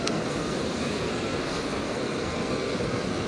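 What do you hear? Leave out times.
Steady rushing noise of a flowing river.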